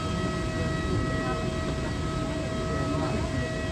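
Steady cabin air noise inside a parked Airbus A330-900neo during boarding: a constant rushing hum with a steady high whine on top.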